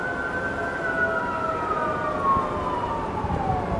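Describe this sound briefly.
Several emergency-vehicle sirens wailing at once, their pitches rising and falling in overlapping sweeps.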